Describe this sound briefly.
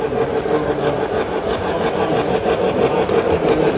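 Electric model trains running on the layout.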